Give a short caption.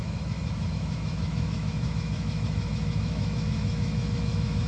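A diesel-electric locomotive approaching a level crossing, its low engine rumble growing louder.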